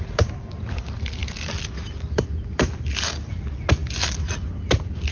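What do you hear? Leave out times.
A fresh coconut being chopped open with a blade: about six sharp, irregular chops, with softer rasping sounds between the strokes.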